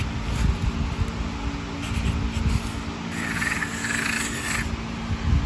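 A Sharpie marker scratching on corrugated cardboard. A few short writing strokes come first, then one longer stroke from about three to four and a half seconds in as a circle is drawn.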